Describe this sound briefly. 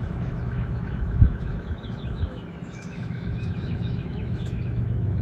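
Small birds chirping and singing over a steady low rumble, with two dull thumps.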